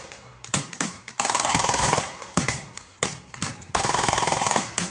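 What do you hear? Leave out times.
Blank gunfire from rifles and machine guns.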